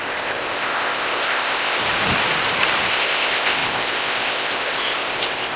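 Soft, steady outdoor hiss, swelling a little about a second in, with a few faint ticks.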